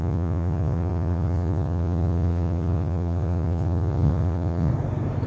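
Car engine and road noise heard from inside the cabin while driving: a steady low drone over an even hiss.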